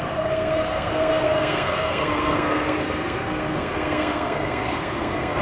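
The CFM LEAP-1A turbofans of an Airbus A320neo airliner are heard faintly on final approach, a steady jet drone with low whining tones. A short rush of noise comes just before the end.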